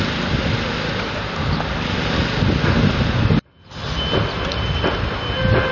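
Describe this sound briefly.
Outdoor street ambience with vehicle and traffic noise, steady and rumbling at the low end.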